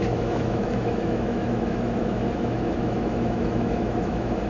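Steady low machine hum with several steady tones, unchanging throughout.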